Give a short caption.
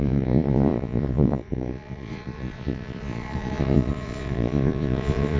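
Two radio-controlled model airplanes flying overhead, their small propeller engines buzzing at different pitches that rise and fall as the planes swoop and turn.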